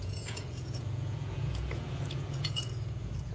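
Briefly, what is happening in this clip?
Spoons and chopsticks clinking against glass bowls while eating, a handful of light, separate clinks spread through, over a steady low hum.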